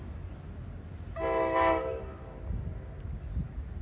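NJ Transit Multilevel cab car's horn sounding one short, quilled blast of about half a second, swelling in the middle, as a salute. A low rumble lies underneath.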